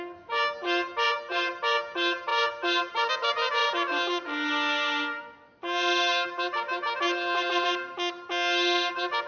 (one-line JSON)
{"title": "vianden, castle, flourish", "date": "2011-08-08 17:49:00", "description": "Three trumpet horns playing a medieval flourish. Exampel one of two. Recorded at the annual medieval castle festival inside the gallery hall of the castle.\nVianden, Schloss, Fanfare\nDrei Horntrompeten spielen eine mittelalterliche Fanfare. Beispiel 1 von 2. Aufgenommen beim jährlichen Mittelalterfest im Schloss in der Halle des Schlosses.\nVianden, château, fioriture\nTrois trompettes jouant une fioriture médiévale. Exemple 1 sur 2. Enregistré lors du festival médiéval annuel au château, à l’intérieur du hall du château.\nProject - Klangraum Our - topographic field recordings, sound objects and social ambiences", "latitude": "49.94", "longitude": "6.20", "altitude": "291", "timezone": "Europe/Luxembourg"}